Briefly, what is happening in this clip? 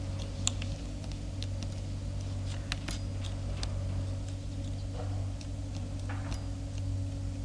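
Steady low hum, with a few light, sharp metallic clicks and taps scattered through it as small screws and parts are worked loose from a hedge trimmer's gearbox housing.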